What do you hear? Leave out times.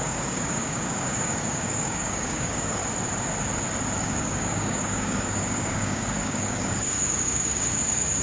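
Steady high-pitched drone of insects.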